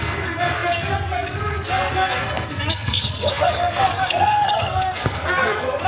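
Court sound of a basketball game in an empty arena: players and coaches shouting calls, with a basketball bouncing on the hardwood.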